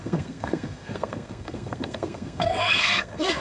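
A person's voice: after a quieter stretch of faint small clicks, a brief high exclamation about two and a half seconds in, its pitch rising and then falling.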